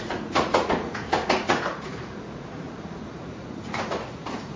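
Light clicks and knocks of glass dessert cups and a glass dish being handled on a kitchen counter: a quick run of them in the first two seconds and a few more near the end.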